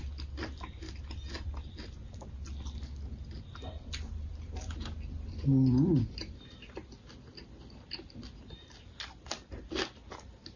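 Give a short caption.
Close-miked eating: wet chewing and lip-smacking as sticky rice dipped in pounded mackerel chili paste is chewed, heard as a dense run of short mouth clicks and smacks.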